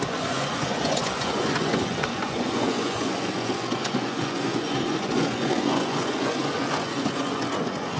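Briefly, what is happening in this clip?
A model train running along its track, heard from on board: a steady rumble of wheels and motor with a few sharp clicks, typical of wheels passing over rail joints.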